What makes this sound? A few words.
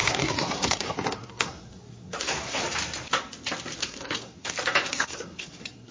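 knife chopping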